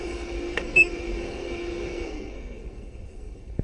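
Bench DC power supply giving one short, high beep about a second in as its controls are worked, over a faint steady hum that fades out a little after two seconds; a small click near the end.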